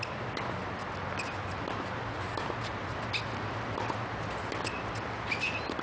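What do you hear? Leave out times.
Tennis ball struck by rackets and bouncing on a hard court during a rally.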